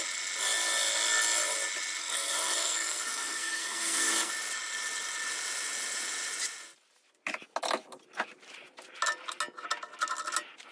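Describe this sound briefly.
Wood lathe spinning a live-edge maple bowl with something held against the wood, a steady rubbing scrape.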